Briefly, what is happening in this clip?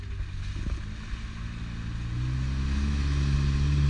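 4x4 off-roader's engine labouring through mud.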